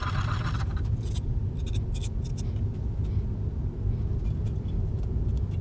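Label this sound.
ring filer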